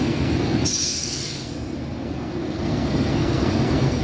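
Bus engine idling with a steady low rumble; about a second in, a short hiss of air from the bus's air brakes that fades within a second.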